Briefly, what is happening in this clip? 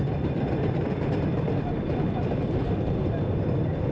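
Wooden roller coaster train rolling slowly through the brake section into the station.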